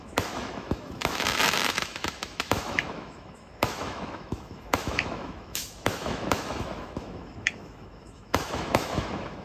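Fireworks going off: many sharp bangs at irregular intervals, with a dense stretch of crackling about one and a half seconds in.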